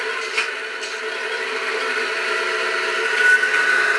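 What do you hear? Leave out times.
Radio-controlled Globe Liner model truck running, its drive giving a steady mechanical whine.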